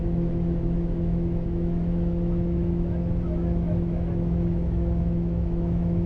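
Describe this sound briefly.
Twin piston engines and propellers of a skydiving plane running at high power for takeoff, a loud, steady drone heard from inside the cabin.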